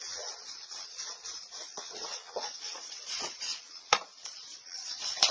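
Potting mix of soil, pine bark and charcoal sliding and rustling out of a plastic tray into a plastic pot, with gloved hands scraping in the tray. Two sharp knocks, one a little past halfway and another about a second later.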